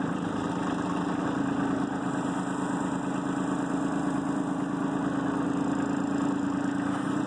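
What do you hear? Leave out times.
Kubota B2650 compact tractor's three-cylinder diesel engine running steadily.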